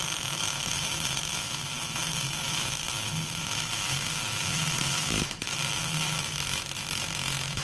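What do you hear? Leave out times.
Welding arc on sheet steel.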